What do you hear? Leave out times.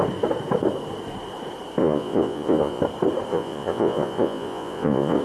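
Fireworks display: a rapid, irregular string of bangs and crackling pops from bursting shells.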